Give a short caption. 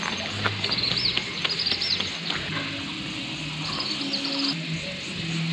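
Small birds chirping in short clusters of quick, high notes, several times over, above a steady outdoor hiss.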